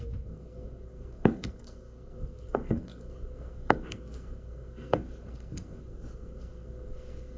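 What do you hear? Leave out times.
Napa cabbage leaves rustling and crunching as they are handled into a pan.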